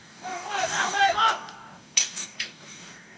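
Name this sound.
crowd shouting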